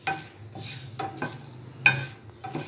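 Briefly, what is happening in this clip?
Wooden spoon stirring whole dried red chillies in a dry non-stick frying pan while they dry-roast: irregular scrapes and knocks of the spoon on the pan with a light ringing, and the chillies sliding and rattling.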